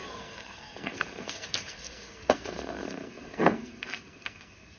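Old Conner IDE hard disk spinning down, its whine falling steadily in pitch over the first two seconds or so. Over it come light clicks and plastic clatter from cables and connectors being handled, with a louder knock a little over three and a half seconds in.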